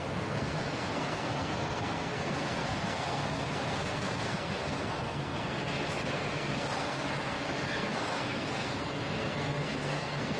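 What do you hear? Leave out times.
Freight train of autorack cars rolling past: a steady rumble and clatter of steel wheels on the rails.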